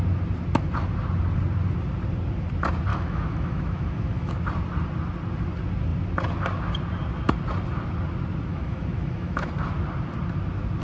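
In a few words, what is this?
tennis ball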